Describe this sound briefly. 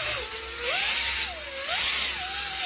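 Air-powered die grinder with a small sanding disc grinding a small metal piece held in the hand, with its air hiss and a whine that dips in pitch each time the disc is pressed into the work.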